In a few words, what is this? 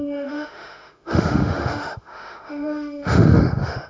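breathing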